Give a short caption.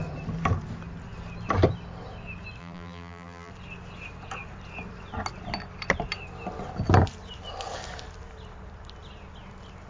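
Wooden hive frame and adapter board knocking and clicking in short irregular clusters as the frame is handled and fitted into the adapter. Birds chirp in the background.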